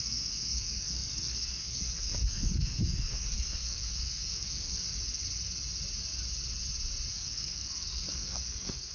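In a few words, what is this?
bird and insects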